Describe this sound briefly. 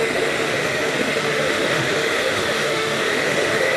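Hair dryer running steadily: a constant rush of blown air with a steady high motor whine.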